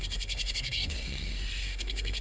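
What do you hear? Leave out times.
Cicadas singing.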